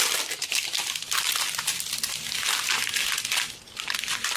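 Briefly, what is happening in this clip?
Clear plastic packaging crinkling as bagged diamond painting drills are unwrapped and handled.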